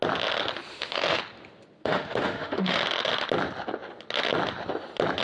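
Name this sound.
fireworks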